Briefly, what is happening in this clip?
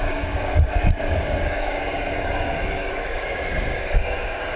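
Muffled underwater sound heard through a GoPro Hero 3's waterproof housing: a low rumble of water moving past the case.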